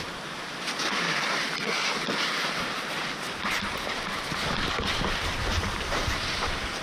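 Mountain bike tyres rolling over a packed snow track, a steady noise broken by scattered sharp knocks and rattles from the bike over bumps. A voice speaks briefly near the end.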